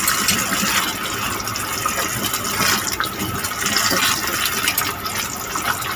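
Thick tomato pizza sauce simmering in a pan, bubbling and popping softly as it cooks down to thicken. A spatula stirs through it in the second half.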